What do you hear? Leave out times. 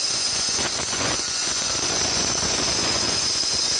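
Stihl battery-powered cut-off saw with a 9-inch diamond blade wet-cutting a stone paving flag, a loud, steady, high-pitched cutting squeal.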